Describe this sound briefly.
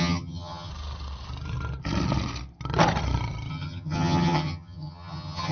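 Lion roaring.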